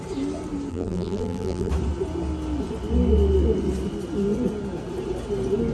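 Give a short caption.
Several domestic pigeons cooing, their calls overlapping continuously.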